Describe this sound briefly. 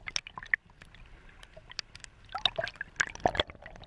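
Underwater sound picked up by an action camera in its waterproof housing: water sloshing and gurgling, with frequent irregular clicks and pops.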